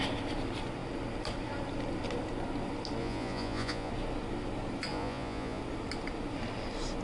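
Light, irregular clicks of a metal spoon against a steel tin as a piece of set milk cake is pried loose and lifted out.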